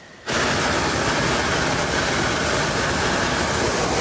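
Hot-air balloon propane burner firing just overhead: a loud, steady roar of flame that starts abruptly about half a second in.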